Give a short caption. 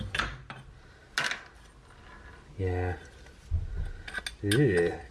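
Small metal carburettor parts being handled and put down on a workbench and into plastic parts trays, clinking and clicking irregularly.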